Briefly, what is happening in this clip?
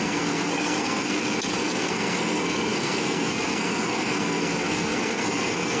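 JCB 3DX backhoe loader's diesel engine running steadily under digging load as the backhoe arm works, with a few faint clicks now and then.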